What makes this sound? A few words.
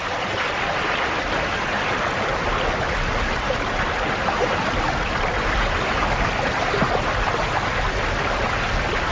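stream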